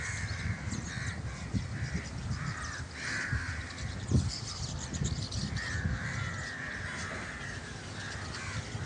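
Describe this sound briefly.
A huge flock of rosy starlings calling all at once, a dense, harsh chatter of many birds.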